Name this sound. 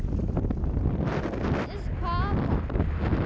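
wind noise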